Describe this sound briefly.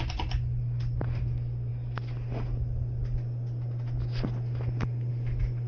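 Encon/Westinghouse petite ceiling fan running with a steady low motor hum. Irregular light clicks sound over it.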